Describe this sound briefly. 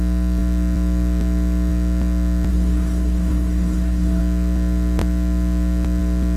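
Steady electrical mains hum with its overtones, and no crowd or game sound.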